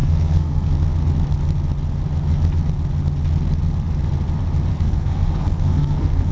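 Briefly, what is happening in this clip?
Engine of a 1947 Bombardier snowmobile running steadily, heard from inside its cabin as a loud, even low drone.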